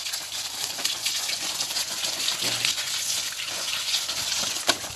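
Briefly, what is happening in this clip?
Garden hose spraying water onto leafy plants and soil.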